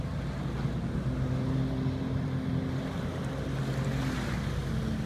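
Jet ski engine running out on the water, a steady drone whose pitch shifts a little as the rider moves. Surf and wind on the microphone are heard under it, with a noisy swell about three and a half seconds in.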